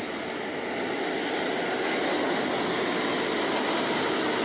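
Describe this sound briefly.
New York City Subway R179 train pulling into an underground station, its rumble and wheel noise growing louder and louder as it arrives.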